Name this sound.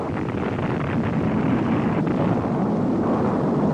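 explosion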